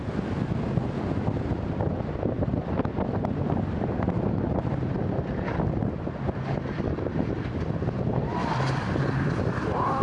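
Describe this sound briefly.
Mitsubishi Lancer Evolution X rally car's turbocharged four-cylinder engine at full speed on a wet gravel stage.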